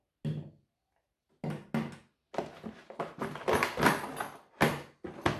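Handling noise from unpacking a rotary multi-tool kit: a short knock about half a second in, then a dense run of knocks, clatter and rustling as the accessories and packaging are moved about.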